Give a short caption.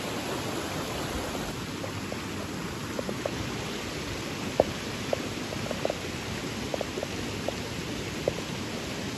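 Small rocky stream rushing and splashing over stones, a steady rush of water.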